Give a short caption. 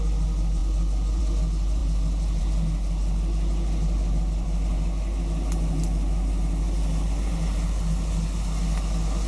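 1974 Ford Bronco engine idling steadily through its new exhaust, a low, even rumble with no revving.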